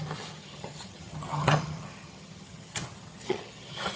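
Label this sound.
handling noise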